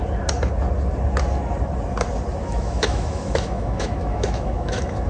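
Oil filter wrench clicking on a new spin-on oil filter as it is tightened by hand: short sharp clicks, about one a second, over a low steady hum.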